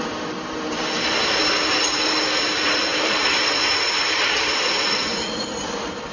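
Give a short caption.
Workshop machinery running with a steady mechanical noise.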